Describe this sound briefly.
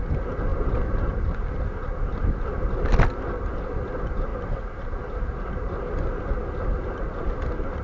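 Steady rush of wind and tyre noise picked up by a bike-mounted camera riding on pavement.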